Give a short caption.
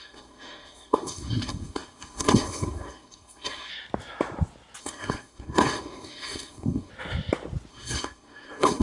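Tennis ball struck by a racquet strung with Tourna Big Hitter Silver 7 Tour polyester string at 50 pounds, in a steady baseline rally.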